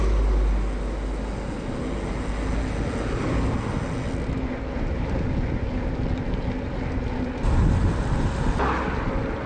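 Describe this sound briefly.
Wind rushing over the microphone of a bicycle being ridden along a road, with several motor vehicles passing that swell up and fade.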